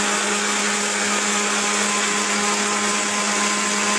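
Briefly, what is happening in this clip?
Orpat 1600-watt blender motor running at speed with its small stainless-steel jar, grinding dry rice into flour: a steady high whine over a rushing hiss.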